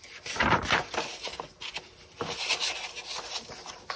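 Glossy magazine pages being turned and handled: a short paper rustle a little under a second in, then a softer, longer rustle with small taps and clicks.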